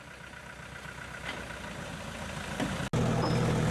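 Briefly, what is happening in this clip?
Land Rover Series 4x4 engines running at low revs while wading through a muddy stream: a fairly quiet engine that slowly grows louder.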